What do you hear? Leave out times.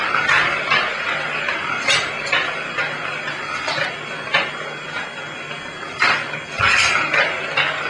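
A ball rattling and rolling inside a plastic ring-track cat toy as kittens bat at it, in irregular bursts of clattering with sharp plastic clacks.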